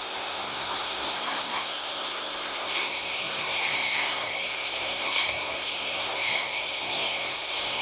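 Electric belt file (narrow-belt power sander) running and grinding into fiberglass laminate: a steady grinding rasp over a motor whine. About two and a half seconds in, the whine drops slightly and then wavers up and down.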